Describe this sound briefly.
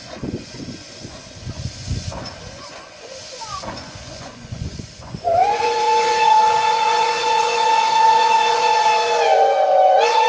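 Steam locomotive hissing steam.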